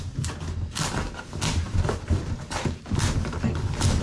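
Handling noise: an irregular series of sharp knocks, clicks and scrapes.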